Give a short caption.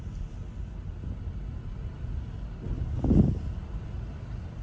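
Steady low rumble of a 2006 Range Rover Sport's engine and tyres heard from inside the cabin while it is driven slowly.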